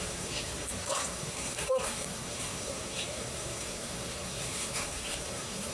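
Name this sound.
animal call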